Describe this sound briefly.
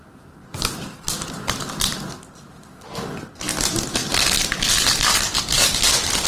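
Trading cards being handled with scattered short rustles and clicks.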